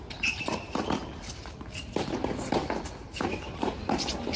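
Tennis groundstroke rally: racquets striking the ball and the ball bouncing on a hard court, a string of sharp pops with the loudest strike about two and a half seconds in, and the players' footsteps between shots.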